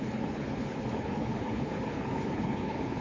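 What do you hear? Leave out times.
Electric train running through the station.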